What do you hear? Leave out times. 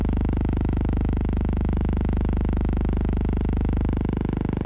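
Steady low hum with a buzzing edge, unchanging throughout: a drone on the soundtrack rather than any sound of the scene shown.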